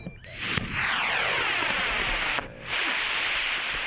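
High-power rocket motor firing at liftoff: a loud rushing hiss that starts about half a second in, with a sweeping, falling tone as the rocket climbs away. It drops out briefly a little before three seconds in, then starts again. A flyer remarks just afterwards that the booster CATO'd (its motor failed) but the flight still worked out.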